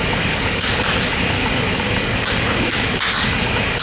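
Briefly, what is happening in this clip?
Chalk tapping and scratching on a blackboard as words are written, in a few short sharp strokes.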